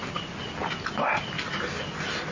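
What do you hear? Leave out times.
Close-up eating of bakso noodle soup.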